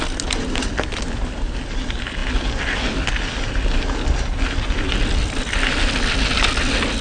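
Mountain bike ridden fast on a dirt singletrack: tyres running over packed dirt, with sharp rattles and clicks from the bike over bumps about half a second in and wind rumbling on the microphone. The rush grows louder in the second half, peaking as the bike drops through a dip near the end.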